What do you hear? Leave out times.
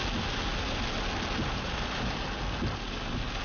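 Heavy rain falling steadily during a thunderstorm, with a low rumble underneath.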